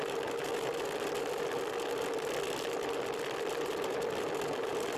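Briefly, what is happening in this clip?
Wind rushing over a bicycle-mounted camera's microphone with tyre and road noise as the bike rides at race speed: a loud, steady hiss over a constant low drone.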